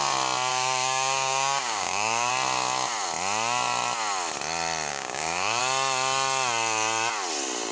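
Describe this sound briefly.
Stihl MS 381 two-stroke chainsaw bucking a kapok log. It runs at a steady high pitch in the cut.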